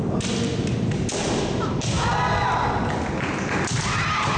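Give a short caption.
Women's kendo bout: feet stamping on a wooden floor and shinai strikes as repeated thuds and knocks.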